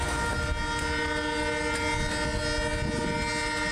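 Multi-chime locomotive air horn on ex-CSX SD60M 8784, sounding one long held blast, a chord of several notes that comes in at the start and does not let up. Under it is the low rumble of the freight train's tank cars rolling past.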